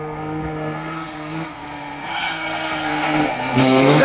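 Small youth ATV (quad bike) engine running at a steady pitch with small shifts in throttle, growing gradually louder. A man's voice cuts in near the end.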